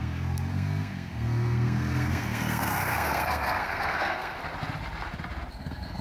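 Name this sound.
motorcycle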